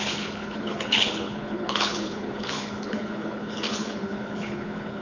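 Loud crunching of a big, thick taro chip being bitten and chewed, five or six sharp crunches about a second apart.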